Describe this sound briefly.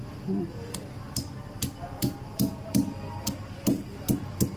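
Peeled garlic cloves being crushed with a hand-held pounding block on a stone countertop.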